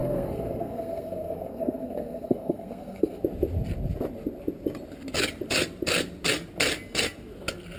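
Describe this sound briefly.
Hand-cranked forge blower whirring steadily with a low hum as it blows air into the coal fire to bring the piece to welding heat.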